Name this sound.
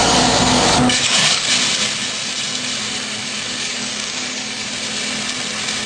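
welding robot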